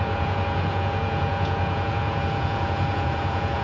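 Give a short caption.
Harrison centre lathe running steadily at constant speed, with a steady gear whine over the hum of the machine.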